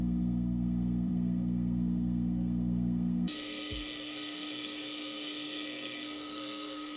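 A steady, low electrical mains hum. About three and a half seconds in it switches to a brighter, harsher 120 Hz buzz with many overtones, which cuts off shortly before the end. These are the hum and buzz of an audio system.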